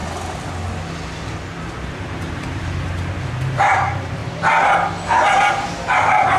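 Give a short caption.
A dog barking in two runs.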